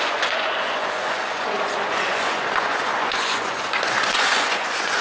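Ice hockey play in an indoor rink: a steady scraping haze of skates on the ice, with a few sharp clacks of stick, puck and boards, the loudest between about three and four and a half seconds in, over spectators' voices.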